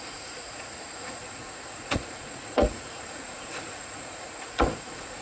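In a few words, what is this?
insect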